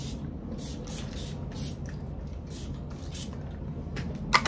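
Fragrance spray bottle spritzed again and again: about six short hissing sprays. Two sharp clicks come near the end.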